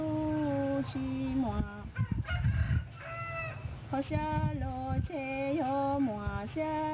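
A woman singing kwv txhiaj, Hmong sung poetry, unaccompanied. She holds long notes that step and slide downward at the ends of phrases, and a higher, shorter call breaks in about three seconds in, over a low rumble.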